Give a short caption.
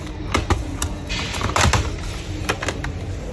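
Scattered sharp plastic clicks and snaps as a pry tool works the snap clips of an HP Pavilion 15-AU103TX laptop's case loose.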